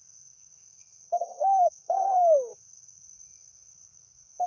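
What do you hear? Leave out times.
Spotted dove (tekukur) cooing: six short phrases of a few low coos each.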